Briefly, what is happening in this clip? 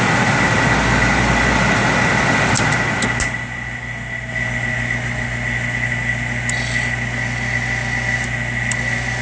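1985 Jaguar XJS's heater and air-conditioning blower running with a steady rush of air.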